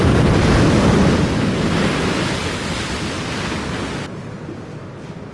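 Orange chicken sauce sizzling and bubbling hard in a hot pan while a wooden spatula stirs it. The sizzle cuts off abruptly about four seconds in, leaving quieter room sound.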